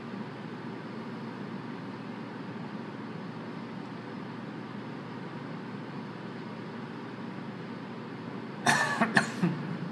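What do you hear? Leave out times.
Steady outdoor background noise.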